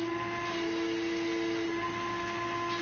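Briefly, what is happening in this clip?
Unloading hoist machinery running with a steady whine.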